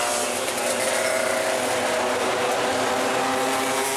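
Several racing motorcycle engines running at high revs on the track, a steady drone of overlapping engine notes.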